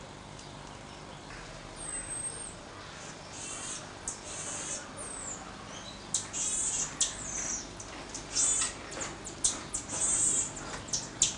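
High-pitched animal chirps: a run of short calls, some gliding downward, growing busier from about three and a half seconds in, with a few sharp clicks among them near the end.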